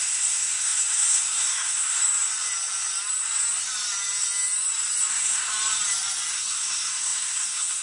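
Angle grinder with a multi-purpose cutting disc cutting through square steel tubing: a steady, high-pitched grinding, its pitch wavering slightly as the load changes.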